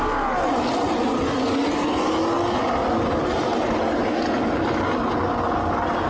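Racing motorcycle engines at high revs going past on the circuit, their pitch sweeping up and then down.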